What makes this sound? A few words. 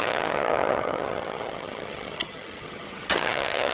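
gunshot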